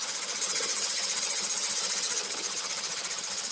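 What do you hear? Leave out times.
Muncaster model steam table engine running fast, a rapid mechanical chatter over a steady hiss, steadily picking up speed as the boiler pressure recovers towards 60 psi.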